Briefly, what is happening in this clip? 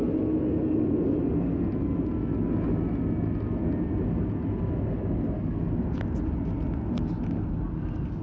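Electric train on a metre-gauge line heard from inside its front cab while running: a steady rumble of wheels and running gear on the track, with a faint whine that slowly falls in pitch.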